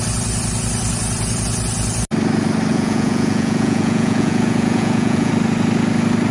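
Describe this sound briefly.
Tractor-driven air compressor running steadily, the Mahindra 475 DI tractor's diesel engine chugging underneath, with a loud hiss of compressed air blasting from the hose nozzle. The mix changes abruptly several times.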